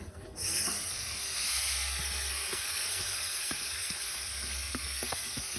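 Chopped pacro (chiton) meat hitting hot oil in a pot, sizzling loudly as it fries; the sizzle starts suddenly about half a second in and keeps on steadily, with a few light taps in the middle.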